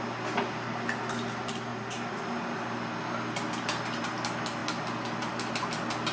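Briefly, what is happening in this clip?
Chopsticks beating raw egg in a stainless steel bowl.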